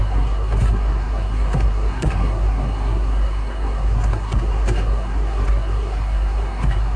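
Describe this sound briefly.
Computer keyboard typing: irregular key clicks and taps at an uneven pace, over a steady low hum.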